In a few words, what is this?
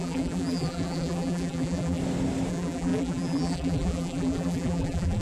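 street ambience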